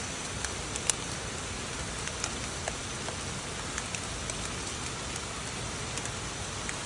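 Steady rain falling on leaves, with a few sharp ticks scattered through it, the loudest about half a second in.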